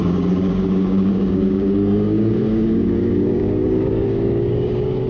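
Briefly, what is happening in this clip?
Kawasaki Ninja H2's supercharged inline-four engine pulling away and accelerating.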